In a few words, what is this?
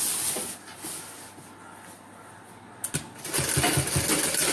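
sewing machine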